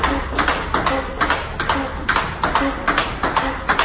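Table tennis ball in a fast backhand block rally: sharp plastic clicks of the ball bouncing on the table and coming off the rubber of the paddles, several a second, in a steady, even rhythm.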